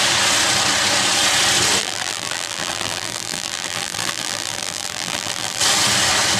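Steady hissing of a firework burning on a spinning Beyblade, throwing out a constant spray of sparks.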